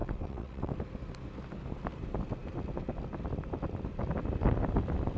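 Wind buffeting the microphone of a moving car, crackling over the low rumble of the car on the road, with a stronger gust about four and a half seconds in.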